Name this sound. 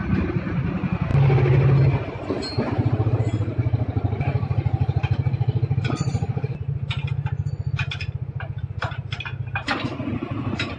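engine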